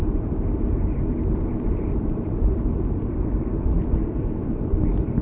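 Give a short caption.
Boeing 737-300 cabin noise while taxiing.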